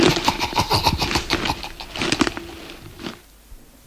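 Hurried footsteps: a quick, dense run of light steps that fades away over about three seconds.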